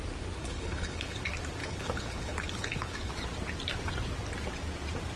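Cats eating wet canned food in gravy: faint, scattered wet clicks and smacks of licking and chewing, thickest between about a half and four seconds in.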